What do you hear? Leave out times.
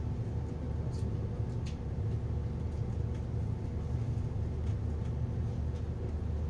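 Steady low rumble of an Irish Rail intercity train running at speed, heard from inside the carriage.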